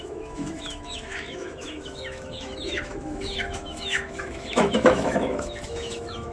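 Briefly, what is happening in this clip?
Birds chirping and calling: a steady run of short, high chirps that fall in pitch.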